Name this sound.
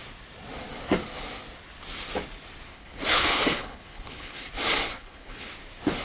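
breathing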